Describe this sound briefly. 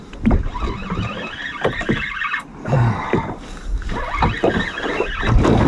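Uneven water and hull noise aboard a small fishing boat.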